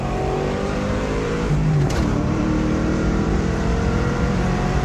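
A cammed 4.6 two-valve V8 in a Mustang GT accelerating hard, its revs climbing. About two seconds in there is a gear shift: the pitch drops with a short click, then climbs again under load.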